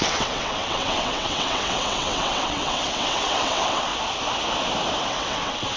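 Steady rushing hiss of a snowboard and the filmer's own gear sliding over packed snow on the way down, mixed with wind on the microphone.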